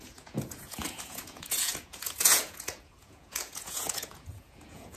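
Plastic wrapper of a Panini Adrenalyn XL trading card pack crinkling and being torn open by hand, in several short rustling bursts, the loudest about two and a half seconds in.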